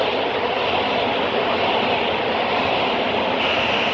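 PKP Intercity passenger coaches rolling past, a steady noise of wheels on the rails.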